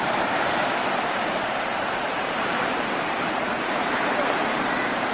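Ocean surf breaking and washing over a rocky cobble beach: a steady rush of water.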